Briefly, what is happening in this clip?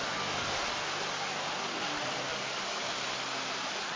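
Fountain water jets spraying and splashing into a pool: a steady rushing hiss of falling water.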